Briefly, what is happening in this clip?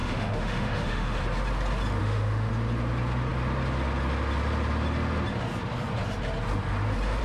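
Truck under way on the road, heard from under the chassis next to the spinning drive shaft: a continuous rumble of drivetrain and tyres with a low engine drone that shifts in pitch in steps several times.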